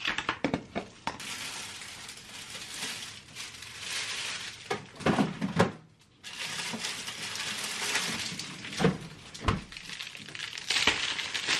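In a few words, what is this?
dishes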